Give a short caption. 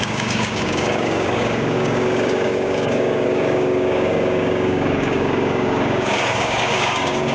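Leaf and twig shredder running steadily under power, a belt-driven chopper machine with a steady motor hum.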